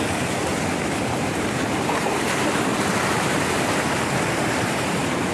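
Sea waves breaking and washing over shore rocks: a steady rush of surf.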